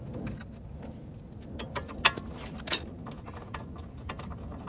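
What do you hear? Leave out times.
Irregular light metallic clicks and taps as a car's front brake caliper, pads and hub hardware are handled by hand.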